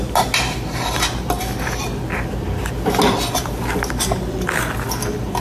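Metal measuring spoon scooping and leveling baking powder in a canister: scattered light clicks and scrapes, the sharpest a little after three seconds in, over a low steady hum.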